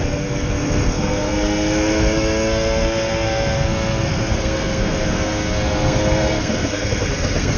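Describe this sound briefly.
The small 50cc engine of an Uberscoot Evo 2x stand-up gas scooter running under way. Its pitch falls and climbs again several times as the throttle is eased and reopened.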